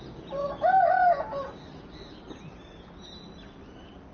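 A rooster crows once, a short arching call lasting just over a second that starts about half a second in. Faint high chirps follow.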